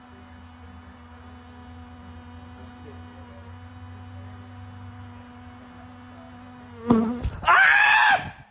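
A bee hovering, its wings giving a steady low buzz for about seven seconds. About seven seconds in it is broken by a sudden loud clatter and a shrill, wavering cry, the loudest sound, which stops just before the end.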